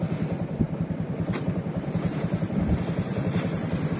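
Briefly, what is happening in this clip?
A small motorcycle engine idling steadily with a fast, even putter. A few light rustles and clicks of plastic bags being handled sit on top.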